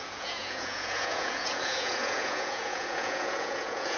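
Street noise: a steady rush of passing traffic, growing about a second in, with people talking in the background.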